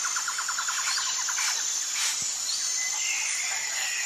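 Bird calls: a fast trill of repeated chirps, about nine a second, for the first two seconds or so, then a few scattered fainter calls. Throughout there is a steady high-pitched whine.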